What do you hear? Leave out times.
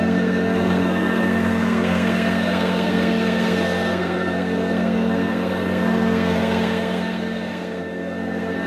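1980s Electrolux Z1030 Lite Special upright vacuum cleaner, with its 270-watt dirty-fan motor, running while pushed back and forth over carpet, rising and falling in loudness with each stroke. It runs a little squeaky and rough, which the owner thinks probably calls for oiling the motor bearings.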